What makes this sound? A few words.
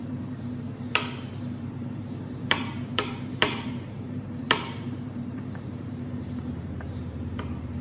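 spoon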